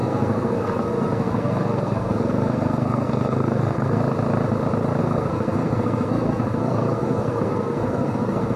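Adventure motorcycle engine running steadily at low speed on a gravel track, heard from on board, with a steady hiss above the engine note.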